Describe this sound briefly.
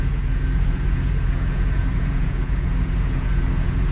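Ryobi 40V brushless cordless push lawn mower running as it is pushed across the grass: a thin steady motor-and-blade whine over a steady low rumble.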